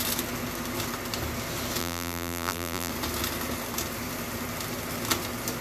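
Gas stove burner flame burning steadily under skewered potatoes on a wire grill, with a few sharp crackles as brushed-on ghee drips into the flame. A steady low hum runs underneath.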